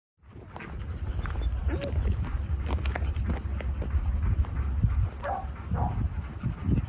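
Wind rumbling on the microphone over a steady high insect drone, with a few short whines from a black retriever sitting at the handler's side.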